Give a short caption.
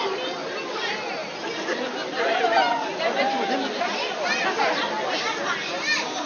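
Crowd chatter: many voices talking over one another, children's among them.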